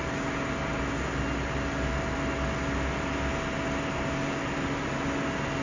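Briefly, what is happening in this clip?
Heavy diesel engines running steadily at one even pitch, from a Sumitomo asphalt paver being loaded onto a tilting-deck self-loader truck.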